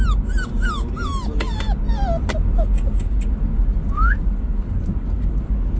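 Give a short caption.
Young puppy whimpering in a quick series of short, high, falling cries.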